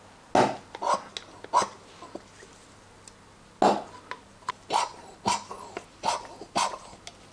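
Irregular sharp clicks and knocks, about ten of them, the loudest about half a second in and near four seconds: a plastic chisel working at the seized throttle plates of a motorcycle's four-carburettor bank to free them.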